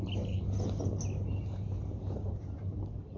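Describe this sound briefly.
Small birds chirping in short downward-sliding notes, in a few quick runs, over a steady low hum and the crunching of a horse grazing grass.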